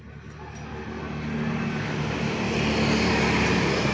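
A motor vehicle's engine and road noise growing steadily louder as it approaches.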